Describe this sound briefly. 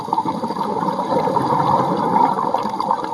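Scuba diver breathing through a regulator, heard underwater: a short hiss on each inhale.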